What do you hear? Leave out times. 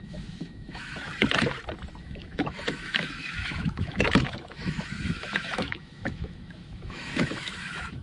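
Water slapping against a Sea-Doo jetski's hull.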